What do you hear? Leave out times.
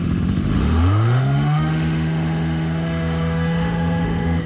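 Shindaiwa S45 45cc two-stroke brush cutter engine running loud.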